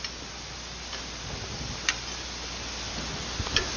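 A few light clicks of metal grilling tongs against the grill grate and chops as pork loin chops are turned, spaced about a second apart and clearest near the end, over a steady hiss from the grill.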